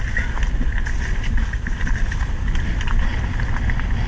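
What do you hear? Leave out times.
A mountain bike rolling over a stony singletrack: steady rumble of wind and tyres on the microphone with rattling from the bike.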